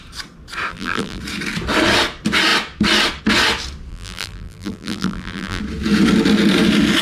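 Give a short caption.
Small block of light wood rubbed back and forth by hand on a loose orbital-sander sanding disc, the sandpaper rasping in runs of quick strokes with short pauses between.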